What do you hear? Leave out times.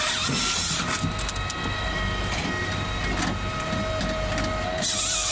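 Palax KS 35 firewood processor running.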